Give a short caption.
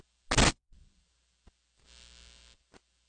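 Faulty sound system audio.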